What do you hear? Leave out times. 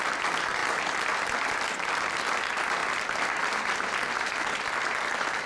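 An audience applauding: many people clapping in a steady round of applause.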